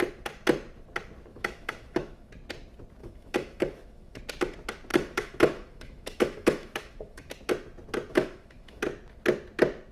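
Sharp plastic taps and clicks, irregular at two or three a second, as plastic fondant smoothers are pressed and worked against a fondant-covered cake.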